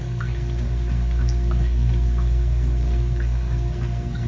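Room tone: a steady low hum with faint, scattered small clicks.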